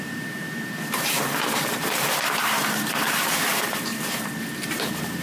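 Inflated aircraft life vest's nylon fabric rustling and crinkling as it is handled, for about three seconds starting half a second in, then a single click. A faint steady high-pitched tone sits underneath.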